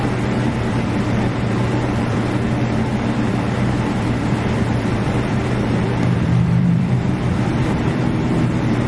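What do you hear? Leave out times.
Steady, even noise with a low hum underneath, like a running machine such as a fan or air conditioner.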